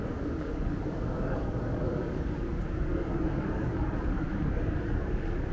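Steady low outdoor rumble, even throughout with no single event standing out.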